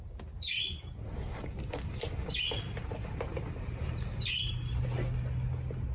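A bird outside gives a short chirping call three times, about two seconds apart. In between come a few sharp clicks as rubber turf pellets are knocked out of a soccer cleat.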